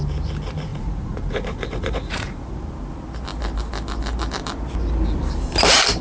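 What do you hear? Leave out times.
Cordless drill boring through a 2.4 mm Kydex sheath into a wooden board. A short burst comes first.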